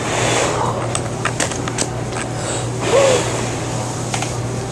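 Scattered light clicks and taps, clustered between one and two and a half seconds in, and a short rising-and-falling vocal sound from a toddler about three seconds in, over a steady low hum.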